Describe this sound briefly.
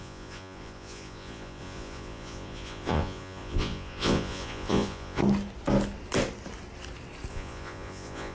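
Hands slapping a lump of blue foam (shaving-cream) slime down on a tray.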